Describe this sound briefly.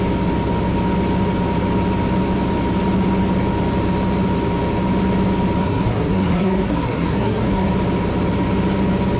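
1994 TMC RTS transit bus's Detroit Diesel Series 50 four-cylinder diesel running steadily, heard from on board: a loud, even engine drone with a steady whine above it.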